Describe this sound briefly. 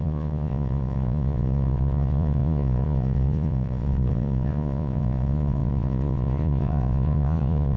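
Inside a MAN 18.310 HOCL-NL city bus with a compressed-natural-gas engine and an automatic gearbox.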